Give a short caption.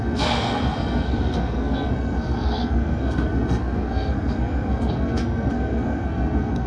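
Cab of an electric freight locomotive under way: a steady running rumble with a constant high whine and scattered light clicks.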